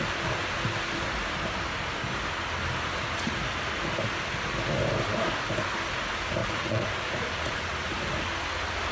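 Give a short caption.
Steady hiss of a running electric fan in the room, which is loud enough to drown out the microphone.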